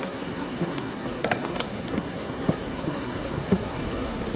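Wood fire crackling under a wire grill grate: a steady hiss with scattered sharp pops, and a cluster of clicks near the end.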